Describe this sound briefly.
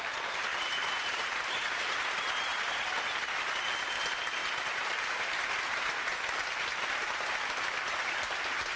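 Audience applauding, loud and steady, at the close of a show.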